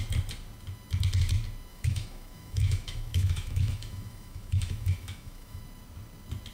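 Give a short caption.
Typing on a computer keyboard in quick bursts of keystrokes with short pauses between them, each keystroke clicking with a dull low thud.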